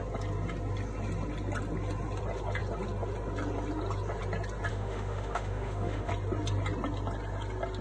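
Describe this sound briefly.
Stream of water pouring into a shallow goldfish tank, a steady splashing and bubbling with many small crackles over a low hum.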